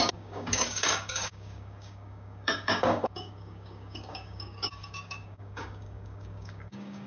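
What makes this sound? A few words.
cookware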